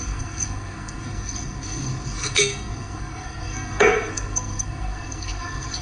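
Metal spoons clinking twice against a ceramic plate, about a second and a half apart, the second louder, over a low steady hum.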